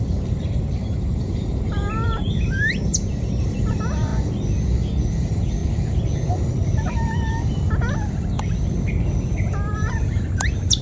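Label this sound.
animal calls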